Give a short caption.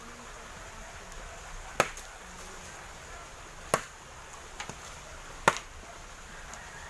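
Machete (bolo) chopping thin branches into firewood on the ground.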